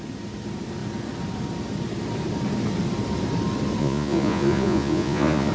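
Steady mechanical drone of running machinery, an engine-like hum that grows gradually louder.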